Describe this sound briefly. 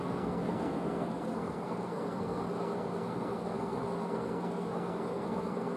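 A heavy engine or machinery running at a steady idle: an even mechanical hum with a constant low pitch and no change in speed.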